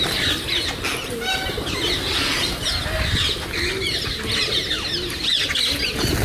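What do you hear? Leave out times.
A flock of birds: many short chirps and calls, with wings flapping again and again.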